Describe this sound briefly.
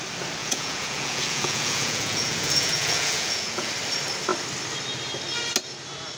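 Heavy cleaver chopping through chicken bone and meat onto a wooden log block.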